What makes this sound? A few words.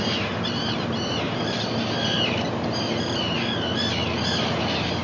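gull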